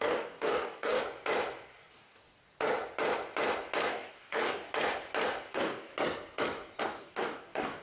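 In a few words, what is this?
wood strikes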